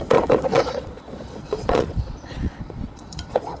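Hand trowel digging in soil: a series of sharp scrapes and knocks, the loudest clustered in the first second, with more about two seconds in and near the end.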